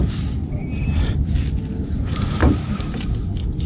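Knocks and bumps in a small aluminium fishing boat over a low, steady rumble, the loudest a single sharp thump about two and a half seconds in.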